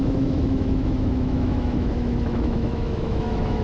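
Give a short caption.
Suzuki GSX-R1000 inline-four engine running at highway speed under load, with wind and road rush.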